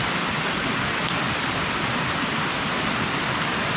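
Steady rush of a stream's flowing water, with a single short click a little over a second in.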